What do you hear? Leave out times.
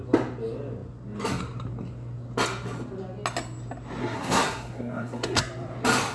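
Tableware clinking.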